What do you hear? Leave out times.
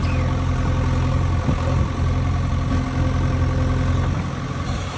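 Heavy diesel engine running steadily at a low idle-like pace, swelling slightly now and then, laid over a toy backhoe loader pulling a toy truck from a mud pit.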